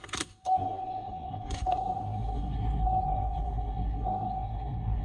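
Duramax turbo-diesel V8 of a 2015 Chevrolet Silverado 2500 HD starting up about half a second in after a few clicks, then idling steadily with a steady whine over the low engine hum.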